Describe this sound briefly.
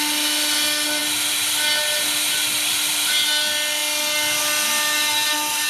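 CNC router spindle running at speed with a steady whine while a V-bit carves grooves into a wood board, with a rasping cutting noise under the tone.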